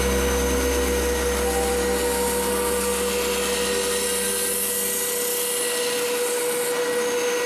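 Triton TSPST450 oscillating spindle sander running steadily with a constant motor whine, with the abrasive sleeve rubbing on a pine edge pressed against it. A shop vacuum connected for dust extraction runs alongside.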